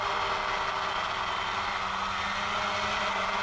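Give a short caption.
Quanum Nova quadcopter's electric motors and propellers in flight, heard from the camera mounted on the drone: a steady hum made of several tones that shift up and down in pitch as the throttle changes, over a rush of propeller wash.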